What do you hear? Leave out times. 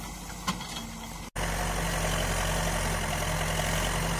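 Backhoe loader's diesel engine working.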